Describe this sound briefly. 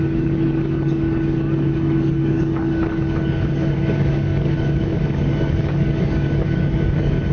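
Cabin noise inside a Boeing 737-800 taxiing on the ground: a steady hum from the CFM56 engines at idle and the cabin air, with two constant low tones and a fainter high whine, over a rumble from the wheels rolling on the taxiway.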